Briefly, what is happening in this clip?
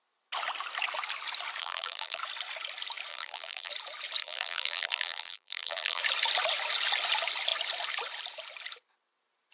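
ANFURIG HFD-600 white noise machine playing its recorded brook sound through its speaker.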